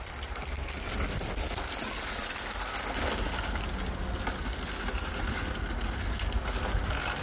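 Small child's bicycle with training wheels rolling over rough concrete, its wheels and frame rattling with a steady run of clicks.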